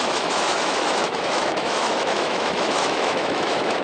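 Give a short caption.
Steady, loud rushing noise of wind blowing across the microphone.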